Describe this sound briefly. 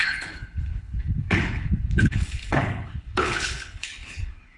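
Hand hammer blows breaking out the brickwork and masonry of a balcony: about ten uneven strikes, some ringing briefly.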